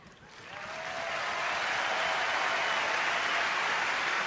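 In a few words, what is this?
audience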